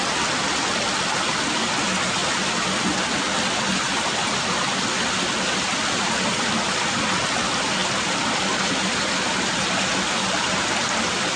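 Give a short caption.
Steady rushing of river water flowing, an unbroken noise of running water.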